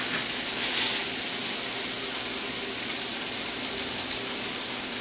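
Electric pan sizzling steadily after searing steaks, with a faint steady hum underneath.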